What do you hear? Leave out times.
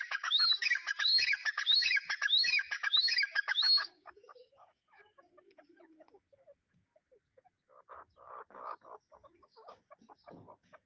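Grey francolin (teetar) calling.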